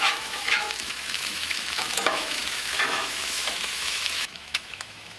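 A griddle full of bacon strips sizzling and spitting in their own grease, with metal griddle spatulas scraping and tapping on the flat top as the strips are turned. The sizzle stops suddenly near the end.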